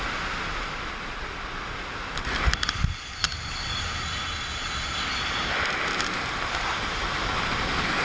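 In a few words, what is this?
wind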